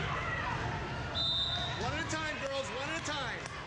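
Hall crowd noise throughout, with one short, steady whistle blast about one and a half seconds in, typical of a volleyball referee's whistle. After it come shouts and squeaky chirps, then a few sharp smacks of a volleyball near the end.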